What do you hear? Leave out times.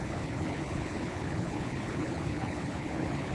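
River waterfall in high winter flow: whitewater rushing through a rocky gorge in a loud, steady, unbroken rush.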